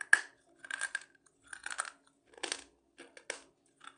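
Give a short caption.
Close-up biting and crunching.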